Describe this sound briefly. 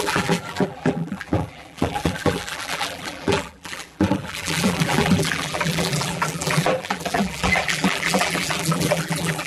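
A metal PC case panel being scrubbed with a brush and sponge in soapy water in a stainless steel sink: rasping scrub strokes and water sloshing, with repeated knocks and clatters of the panel against the sink.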